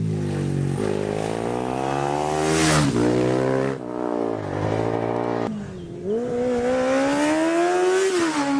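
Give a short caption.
Racing motorcycle engine at full throttle, working up through the gears: the pitch climbs and drops sharply at each shift, again and again, with several loud peaks.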